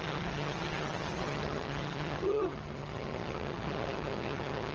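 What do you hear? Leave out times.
Steady rushing noise of the creek's flowing water, mixed with wind on the microphone.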